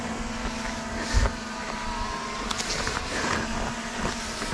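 Steady motor buzz with several held tones, like a camera drone hovering near the abseiler, over wind noise on the body-worn camera's microphone. A single thump about one and a half seconds in, and brief rustles of rope and gear.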